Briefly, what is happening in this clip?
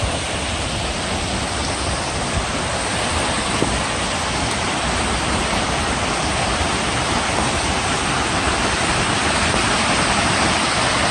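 Waterfall: a steady rush of falling water that grows gradually louder.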